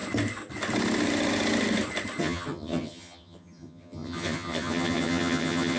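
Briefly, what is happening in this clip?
Industrial sewing machine stitching fabric in rapid, even runs.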